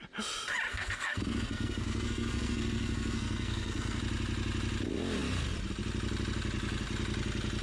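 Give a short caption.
Adventure motorcycle engine idling steadily, with a couple of brief rises in pitch.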